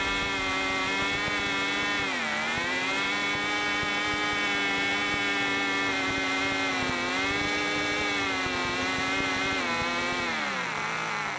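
Two Cox .049 two-stroke glow engines, geared together in tandem to one propeller and fitted with mufflers, running flat out with a high, steady screaming note. The pitch dips briefly twice, then slides down near the end as the engines wind down.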